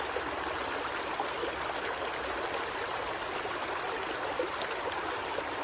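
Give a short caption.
Rainwater flooding a street, rushing and churning steadily over the pavement and a step after heavy rain.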